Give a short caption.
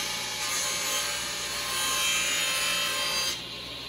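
Table saw cutting around a spiral-wound cardboard rocket body tube as the tube is rolled into the blade: a steady sawing hiss with a whine.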